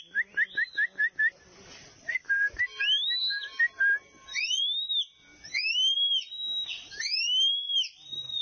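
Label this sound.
whistle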